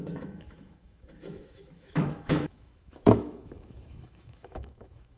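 Motorcycle front fork tube being fitted back up into its clamps: some handling and shuffling, then two clunks close together about two seconds in and a louder clunk about a second later.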